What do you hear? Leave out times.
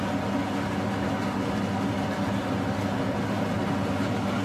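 A steady low hum with a faint hiss, over a pan of curry sauce simmering on a gas hob and being stirred with a wooden spoon.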